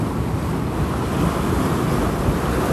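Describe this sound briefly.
Heavy surf from a typhoon-driven swell crashing and washing over shoreline rocks: a continuous rushing rumble.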